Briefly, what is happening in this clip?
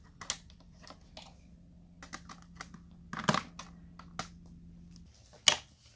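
Plastic toy dollhouse pieces being handled: scattered light clicks and taps as the plastic front door is opened and figures are moved.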